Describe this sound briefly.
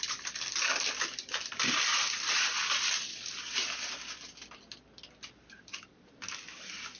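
Foil wrappers of 2023 Bowman baseball card packs crinkling and tearing as the packs are opened by hand, in a string of bursts with short pauses between.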